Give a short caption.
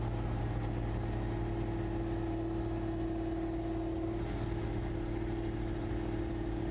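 Large farm tractor's diesel engine running steadily.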